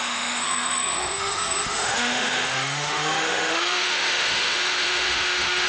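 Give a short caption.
RC airplane motor spinning up a folding propeller for a static-thrust test. The pitch climbs in several steps as the throttle is advanced.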